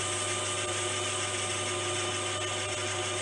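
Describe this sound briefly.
Small metal lathe running steadily, a motor whine over a low hum, with a hiss of abrasive cloth against the spinning steel distance piece as its seal surface is polished smooth.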